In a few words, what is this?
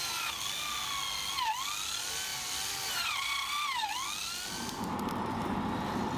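electric drill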